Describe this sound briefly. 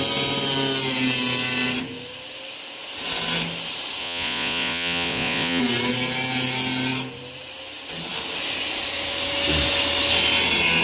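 Cutoff wheel on a power grinder cutting through rusted steel car-body sheet metal in repeated short runs. The motor's whine sags in pitch as the wheel bites and rises again as it frees.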